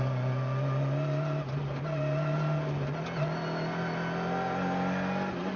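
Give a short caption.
MINI John Cooper Works race car's turbocharged four-cylinder engine, heard from inside the cockpit, pulling hard as the car accelerates.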